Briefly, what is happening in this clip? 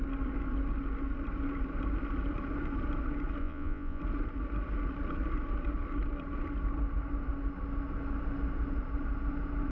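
Mountain bike rolling along asphalt: a steady hum from the tyres on the road mixed with wind rushing over the microphone.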